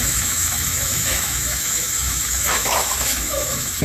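Thick spinach and soya-chunk gravy simmering on low heat in a steel kadai, a faint steady sizzle. A couple of faint clicks come about three seconds in, and a short, louder knock near the end.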